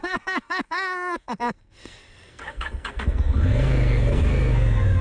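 Honda Africa Twin's parallel-twin engine starting up about three seconds in and settling into a steady idle.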